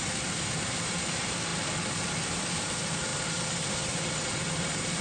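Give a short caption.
Diesel engines of heavy farm machinery running steadily: a Versatile 400 four-wheel-drive tractor pulling a grain cart, with a John Deere S660 combine working alongside in a soybean harvest.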